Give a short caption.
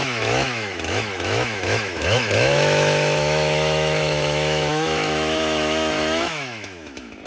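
Redmax two-stroke chainsaw, its carburetor freshly retuned by the owner, revved in a string of quick blips.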